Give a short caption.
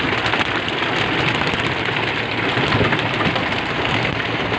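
Steady, rain-like hiss of splashing and rushing seawater around a pole-and-line fishing boat.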